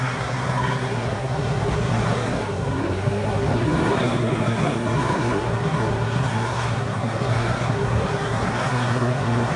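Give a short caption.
Nissan Patrol's RD28 straight-six diesel engine revving up and down while its tyres spin and spray snow and mud as it drifts.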